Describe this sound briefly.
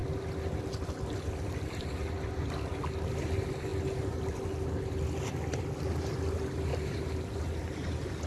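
Distant diesel engine of a pusher tug driving a barge convoy, a steady hum, with wind rumbling on the microphone and a few light clicks.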